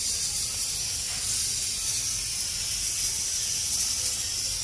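Pan of fish curry simmering on a gas stove: a steady high hiss with a faint low rumble beneath.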